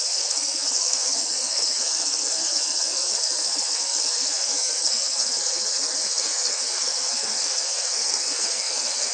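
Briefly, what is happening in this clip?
Chorus of insects making a steady, high-pitched drone that starts abruptly and eases off slightly over time.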